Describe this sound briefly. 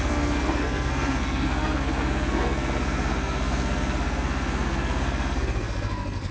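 Takeuchi TR260 tandem roller's Deutz diesel engine running steadily.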